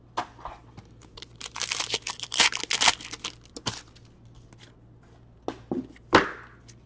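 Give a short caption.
Trading cards and their foil pack wrappers being handled: scattered clicks and taps of cards being flipped and set down.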